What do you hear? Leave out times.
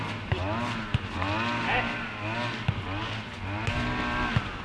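A motor engine revving up and falling back again and again, over a pulsing low hum.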